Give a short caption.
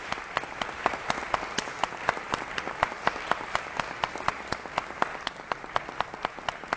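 Concert audience applauding steadily.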